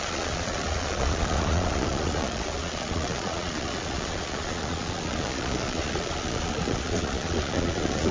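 Surf breaking and washing up a pebbly beach in a steady rush, with wind buffeting the microphone.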